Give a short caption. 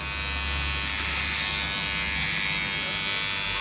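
Cordless electric hair clippers buzzing steadily. The high hiss swells and fades as the blades cut through hair.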